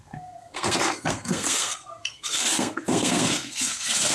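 Piston rings being taken out for fitting: irregular rustling and handling noise with a few light clicks, fairly faint.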